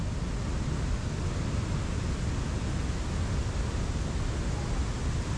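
Steady rushing roar of the Athirappilly waterfall's water, with a fluctuating low wind rumble on the microphone.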